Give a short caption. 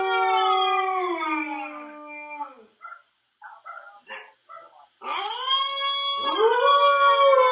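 Husky howling: two long howls, each sliding down in pitch as it ends, with a few short whines between them.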